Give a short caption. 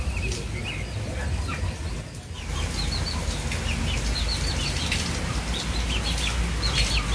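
Chickens clucking in a run of short, repeated calls over a low steady background.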